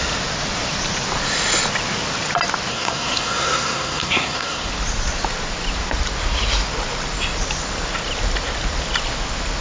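Close-up eating sounds: chewing and lip smacking, with small clicks as rice and chicken are eaten by hand. A sharper, louder click comes nearly two and a half seconds in.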